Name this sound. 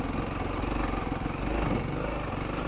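motorcycle engine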